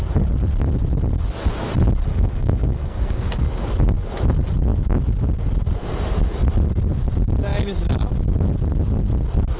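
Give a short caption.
Heavy wind buffeting the microphone over the rush of sea water churning between two ships running close alongside.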